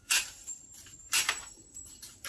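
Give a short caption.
Nails being driven into the wooden frame.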